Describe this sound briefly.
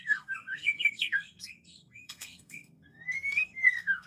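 White-rumped shama (murai batu) in breeding condition singing: a varied run of phrases made of clear gliding whistles, fast harsh chattering notes and sharp clicks, with short pauses between phrases.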